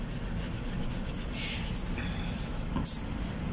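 Cloth-wrapped fingertip rubbing acrylic paint into the edge of a pink craft-foam piece: quiet soft swishes, with a couple of brief hissing strokes near the middle.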